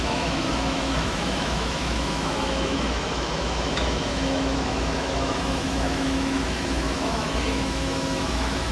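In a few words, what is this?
machinery hum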